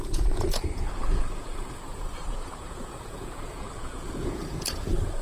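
Shallow creek water running steadily, with a few sharp clicks, one at the start, one just under half a second in and one about four and a half seconds in, and a low thump about a second in.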